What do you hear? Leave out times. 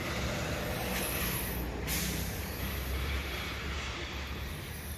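A steady low mechanical drone.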